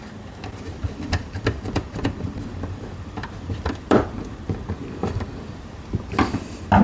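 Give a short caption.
Small clicks and ticks of a screwdriver working the screws of a power supply's terminal block and of wires being handled, with a few louder knocks of the metal case on a wooden surface.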